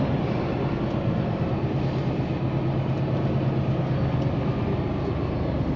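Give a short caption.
Semi truck's diesel engine running steadily at low speed, heard from inside the cab while the rig creeps and turns through a parking lot.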